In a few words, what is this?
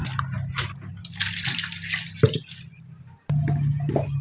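rooster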